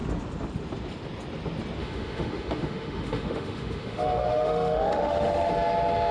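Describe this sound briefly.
Steam whistle of No. 93, a 2-8-0 Consolidation steam locomotive, blowing a chord of several notes in a series of blasts, heard from the rear of the train: two brief toots.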